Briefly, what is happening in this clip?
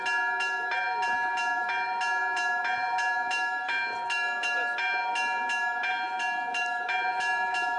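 Orthodox church bells ringing a fast festive chime.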